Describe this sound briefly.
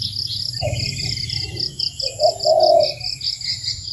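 An insect trilling steadily in a fast, even pulse.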